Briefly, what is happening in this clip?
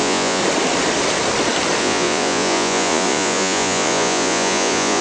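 Shallow, rocky river running over stones: a steady, even sound of flowing water.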